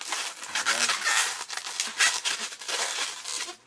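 Latex modeling balloon squeaking and rubbing in the hands as it is twisted and locked into a loop twist, in a run of short squeaks and scrapes. A brief vocal sound comes about a second in.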